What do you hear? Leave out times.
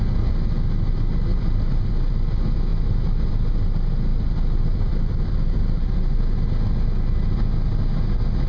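Steady helicopter cabin noise in flight: the low drone of the engine and rotor heard from inside the cabin, with a thin steady whine above it.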